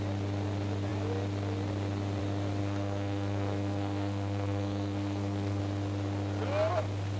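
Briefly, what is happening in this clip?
Propeller jump plane's engine drone heard from inside the cabin, a steady low hum.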